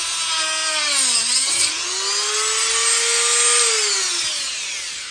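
Corded rotary tool with a cut-off disc running at a high whine. Its pitch dips and it rasps for about two seconds as the disc cuts into the blender's seized drive coupling on the motor shaft. It then runs free and winds down after being switched off, with a short knock at the end.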